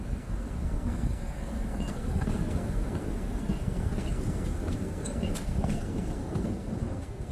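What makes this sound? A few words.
tram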